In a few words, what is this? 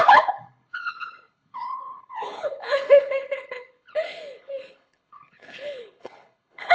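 laughter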